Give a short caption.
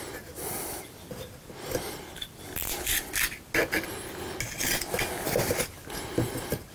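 Hands working a metal electrical box against wooden framing, fibreglass insulation and plastic vapor barrier: scattered light clicks and clinks with short scraping and rustling noises.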